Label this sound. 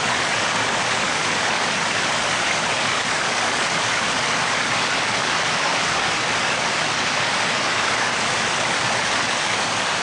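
stream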